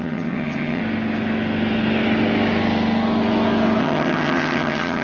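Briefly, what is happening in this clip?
A crop-spraying biplane's propeller engine flying low overhead.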